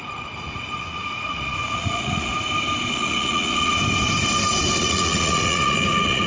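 NS Sprinter New Generation (SNG) electric multiple unit pulling in close alongside the platform and slowing down, growing louder as it comes past. It makes a steady high electric whine over rumbling running noise, with a few knocks from the wheels on the rails.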